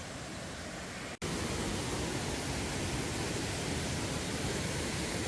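Mountain stream water cascading over a sloping rock slab into a deep pool: a steady rushing hiss that cuts out for an instant about one and a half seconds in and comes back louder.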